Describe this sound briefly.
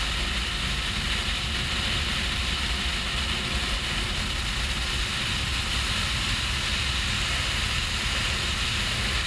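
Kawasaki Ninja H2's supercharged inline-four running steadily at motorway cruising speed, under heavy wind rush on the bike-mounted microphone.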